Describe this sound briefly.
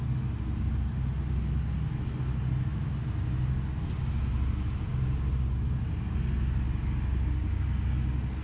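Steady low engine rumble, as from nearby motor traffic.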